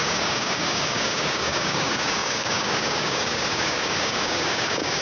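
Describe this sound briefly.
Steady rushing water, like a forest stream or waterfall, with a constant high hiss on top and a few faint ticks.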